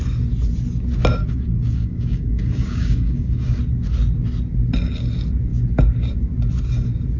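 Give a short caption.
Silicone spatula stirring and scraping butter and brown sugar against the sides of a glass mixing bowl, with a few light knocks on the glass.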